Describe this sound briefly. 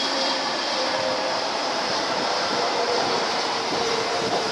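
Airbus A320neo airliner's twin turbofan engines at approach power: a steady rushing noise with faint whining tones as the jet passes low over the runway, about to touch down.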